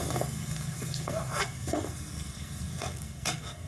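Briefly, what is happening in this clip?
Ghee sizzling in a steel kadhai while a steel slotted spoon scoops out fried potato cubes, knocking against the pan and the steel bowl in a series of sharp metallic clinks.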